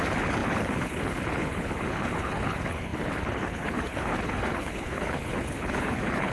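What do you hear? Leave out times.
Dirt bike engine running while riding over a rough dirt track, with wind buffeting the microphone and knocks and rattles from the bumpy ground.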